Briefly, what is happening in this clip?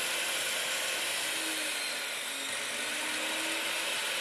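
Cut-off chop saw's universal brushed motor running steadily at full speed with its blade spinning free, not cutting.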